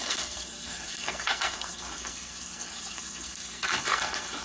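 Casserole mixture being mixed by hand in a metal baking pan: wet squelching and scraping, with a few brief louder knocks, the sharpest about one and a half seconds in.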